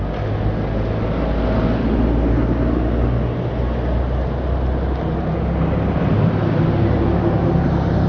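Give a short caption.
Road traffic passing: vehicles swell and fade a few times over a steady rumble.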